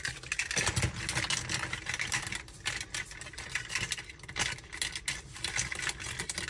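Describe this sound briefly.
Plastic parts of a transforming robot action figure being handled, clicking, snapping and rubbing as the joints and panels are moved: many irregular clicks at an uneven pace.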